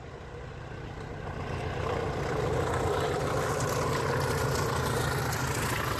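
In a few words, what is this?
diesel locomotive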